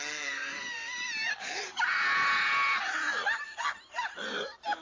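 A person laughing hard in high-pitched squeals, with one long held squeal about two seconds in, then short broken bursts of laughter.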